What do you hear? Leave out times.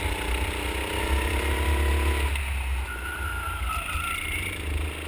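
Go-kart running hard around a track from the driver's seat, its motor note rising in pitch along the straights and dropping back for the corners, over a steady low rumble.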